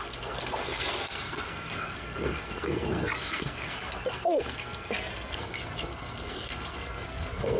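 Alaskan malamutes vocalizing at play: a few short, scattered dog calls.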